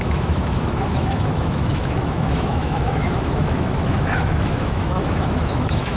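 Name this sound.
duck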